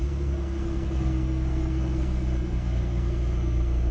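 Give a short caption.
Mercedes-Benz C300's M272 V6 engine starting on freshly fitted spark plugs.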